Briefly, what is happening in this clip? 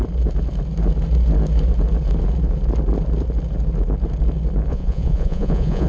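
Wind noise on the microphone of a bike-mounted camera, over the rumble of a bicycle's tyres on a gravel road with constant small rattles and knocks.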